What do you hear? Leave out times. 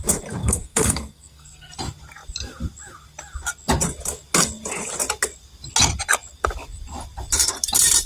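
Metal canning lids clinking and tapping as they are taken from a stainless steel bowl and set on glass mason jars: scattered light clinks with quiet gaps.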